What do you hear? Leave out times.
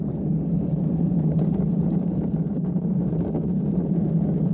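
Wheels of a gravity luge cart rolling fast down a paved track, a loud steady rumble.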